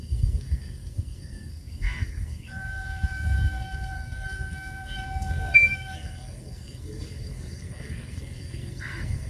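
Distant electric locomotive horn sounding one long blast of about four seconds, starting about two and a half seconds in, as the express approaches. Crows caw twice, once before the horn and once near the end, over a low rumble.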